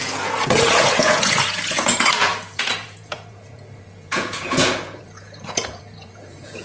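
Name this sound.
running water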